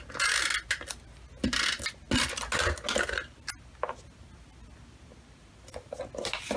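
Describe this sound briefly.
Paper cardstock pieces being handled, slid and set down on a craft mat.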